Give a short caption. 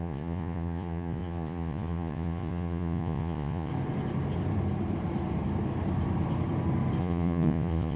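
Interior sound of a NABI 416.15 transit bus under way.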